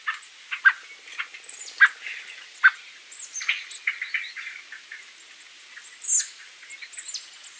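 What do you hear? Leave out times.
Common blackbird calling.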